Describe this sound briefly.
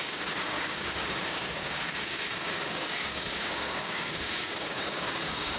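Robus hot-air hand dryer blowing steadily, with a high motor whine over the rush of air.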